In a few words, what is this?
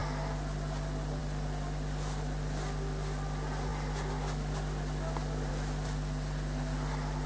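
background hum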